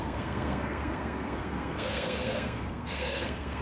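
Steady low rumble of city street traffic, with a city bus's air brakes hissing twice: about a second long at two seconds in, then a shorter hiss just after three seconds.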